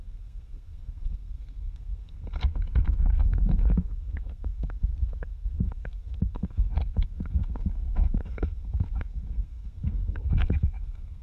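Wind rumbling on the microphone of a camera carried on horseback, with irregular knocks and clicks from the ride as the horse walks, thickest a few seconds in and again near the end.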